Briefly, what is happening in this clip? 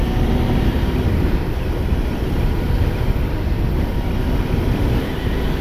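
Honda CBR900RR FireBlade motorcycle ridden at a steady road speed: the inline-four engine runs under steady wind rushing over the microphone, with no gear changes or sudden events.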